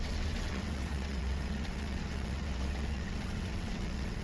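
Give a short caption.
Bus engine running with a steady low hum under an even layer of noise.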